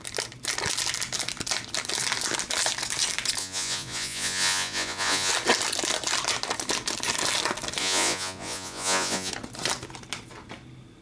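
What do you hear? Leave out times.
The foil wrapper of a 2014-15 Upper Deck Series 1 hockey card pack crinkling as it is handled and torn open by hand.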